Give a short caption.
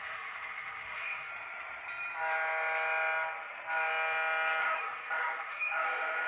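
Soundtraxx EMD-2 sound decoder in an HO scale EMD SW1 model locomotive, played through its tiny cube speaker: the diesel engine sound runs steadily.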